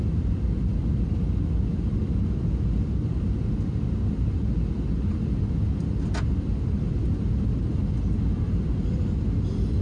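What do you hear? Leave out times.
Steady low rumble inside the cabin of an Airbus A321 airliner on short final approach.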